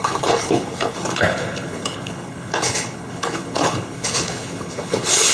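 Banana-plug test leads being handled and laid down on a silicone work mat: scattered light clicks and taps, with a brief rustle near the end.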